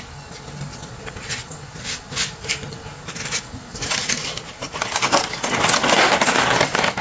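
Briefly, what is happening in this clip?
Paper tulip liners of mini cheesecakes rustling as they are handled and set into a plastic tray, with light taps and clicks.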